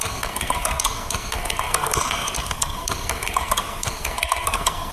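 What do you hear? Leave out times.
Continuous typing on a computer keyboard: a dense, uneven run of key clicks, some strokes louder than others.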